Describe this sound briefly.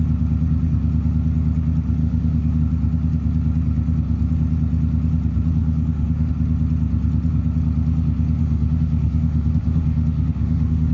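2002 Honda VFR800's V4 engine idling steadily through a Delkevic full aftermarket exhaust, warming up after a cold start.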